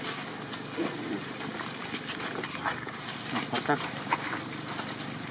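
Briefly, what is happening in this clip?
Indistinct voices over outdoor ambience, with a steady high-pitched insect drone throughout.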